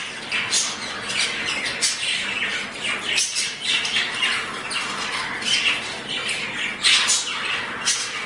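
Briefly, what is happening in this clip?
Pet budgerigars chattering without a break, a dense run of short high calls.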